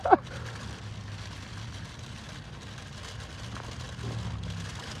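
Small electric motor and gearbox of a JJRC Q69 1:18 six-wheel RC crawler truck running as it crawls over loose gravel, a low whir under a steady hiss.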